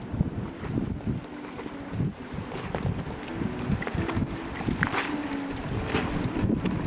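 Strong, gusty wind buffeting the microphone aboard a boat, over the wash of choppy, whitecapped sea.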